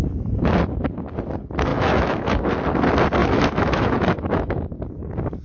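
Wind buffeting the microphone: a loud, gusty rumble with crackles, strongest in the middle and easing near the end.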